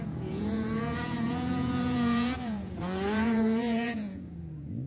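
Wreck-race car engine revving hard on a dirt track: the pitch climbs steadily, dips briefly about two and a half seconds in, climbs again, then fades away near the end.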